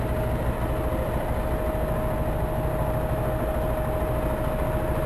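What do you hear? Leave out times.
KTM 690 Enduro R's single-cylinder engine idling steadily.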